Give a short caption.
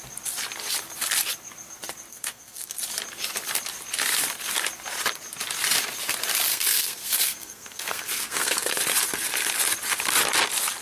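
Sheets of thin printed paper rustling and crinkling as they are lifted, shuffled and turned over by hand, in irregular bursts.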